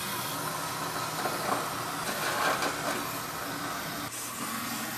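Aerosol can of cavity wax spraying through a long extension wand into a car's rocker panel: a steady hiss.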